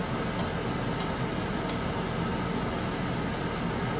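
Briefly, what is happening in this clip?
A steady fan-like drone over beef fat simmering in water in a wok, with a few faint clicks from kitchen scissors cutting the fat.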